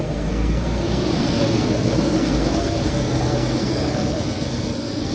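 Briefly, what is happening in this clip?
Steady rushing background noise with a faint low hum.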